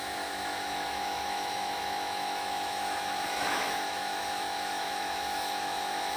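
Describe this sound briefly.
Portable high-pressure washer running steadily, its pump motor giving a steady whine under the hiss of water jetting from the spray gun into a ceiling cassette air conditioner during evaporator cleaning.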